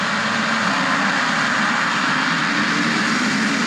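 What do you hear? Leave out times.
Many motocross motorcycle engines running at once, a loud, steady, dense drone in which no single bike's revving stands out.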